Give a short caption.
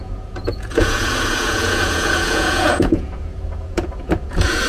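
Ryobi cordless drill driving screws into a TV's mount plate, running in short steady bursts.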